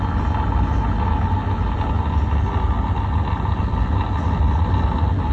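Steady low background rumble with a faint continuous hum, unchanging throughout.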